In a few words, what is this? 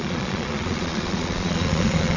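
miniature train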